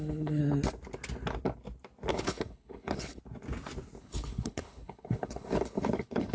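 Small metal clicks and rattles as a 5.5 mm socket on an extension is turned by hand, backing out the mounting screws of a car's center dash speaker. They come in short irregular clusters.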